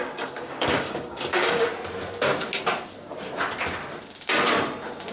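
Table football in play: sharp knocks and clacks of the ball being struck and rods sliding, six or seven hits spread out irregularly. The loudest comes about four and a half seconds in.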